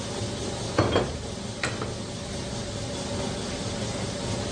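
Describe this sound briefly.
Connecting-rod bush boring machine running with a steady hum.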